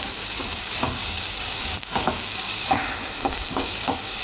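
Sliced red capsicum and onion sizzling in a hot, lightly oiled frying pan, stirred with a wooden spatula that scrapes and knocks against the pan a couple of times a second.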